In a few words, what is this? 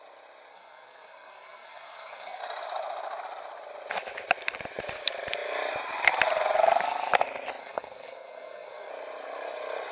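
motorcycle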